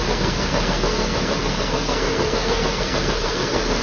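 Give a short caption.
Steady drone of dairy shed machinery running, with a low hum underneath and no change through the stretch.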